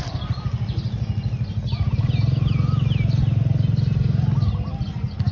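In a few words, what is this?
engine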